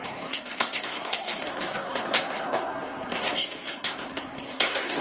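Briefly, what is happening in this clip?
Coins dropping and clinking inside an arcade coin pusher machine: frequent sharp clicks over a steady hum.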